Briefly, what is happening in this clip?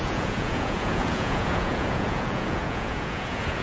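Sea waves breaking and washing back.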